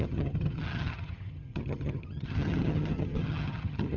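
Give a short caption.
Aerial fireworks shells going off in quick succession: sharp bangs and crackling, each trailing into a low rumbling echo.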